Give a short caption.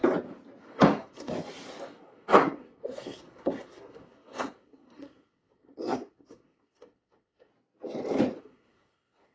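Cardboard box being opened by hand: tape pulled off and the cardboard flaps scraped and rustled in irregular bursts.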